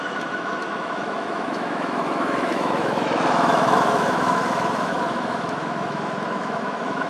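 A motorbike passing by, its engine growing to its loudest about three and a half seconds in and then fading, over a steady background hum.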